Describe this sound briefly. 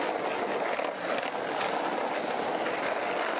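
Skateboard wheels rolling steadily over an asphalt street, a loud constant rumble.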